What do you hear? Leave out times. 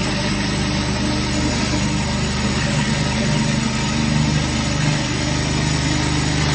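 Pressure washer running steadily, with an engine hum under the hiss of water jets from a rotary surface cleaner working over concrete.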